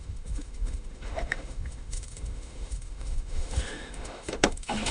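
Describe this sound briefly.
Metal fish-stringer clips clinking and jangling, with scattered clicks and rustling, as a crappie is clipped onto the stringer.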